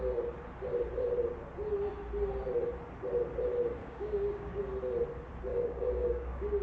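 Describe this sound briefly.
Oriental turtle dove singing.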